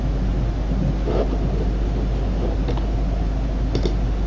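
Computer mouse clicking four times, short sharp clicks a second or so apart, over a steady low electrical hum and hiss.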